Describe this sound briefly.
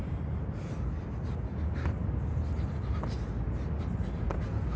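Sneakers landing on a rubber court surface during repeated tuck jumps.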